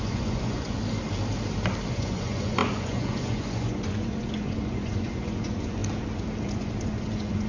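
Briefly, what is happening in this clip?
Chunks of meat frying in bubbling oil in a large aluminium stockpot, a steady sizzle over a low hum.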